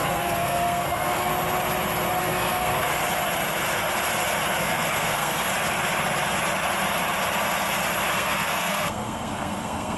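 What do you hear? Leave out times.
Claas Jaguar 950 forage harvester running under load while chopping maize with its Kemper Stalkbuster header: a loud, steady mechanical din of engine, header drums and chopper.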